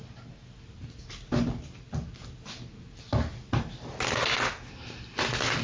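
A deck of oracle cards being shuffled and handled by hand: a string of brief papery rustles and flicks with short pauses between them, the loudest about two-thirds of the way through.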